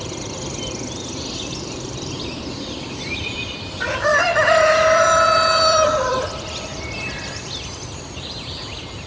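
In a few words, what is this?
rooster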